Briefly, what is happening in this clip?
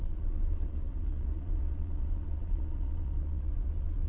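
Troller 4x4 driving along a road: steady engine and road rumble, strongest in the low bass, with no change in pace.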